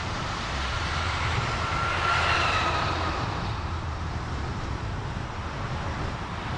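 Steady road and tyre noise from a moving car, with a heavy truck passing in the oncoming lane: its rumble and whine grow louder to a peak about two seconds in, the whine dipping a little in pitch as it goes by, then fade.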